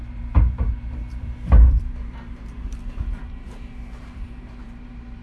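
Two dull thumps about a second apart, the second louder, over a steady low hum that carries on alone afterwards.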